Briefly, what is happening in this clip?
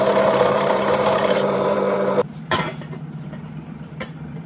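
An angle grinder cuts a steel flat bar.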